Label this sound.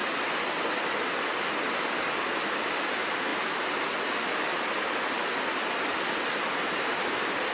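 waterfall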